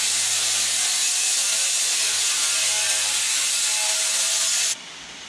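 Handheld grinder grinding the top edge of a steel ice-block can, a steady loud grind over a low motor hum that cuts off abruptly about five seconds in.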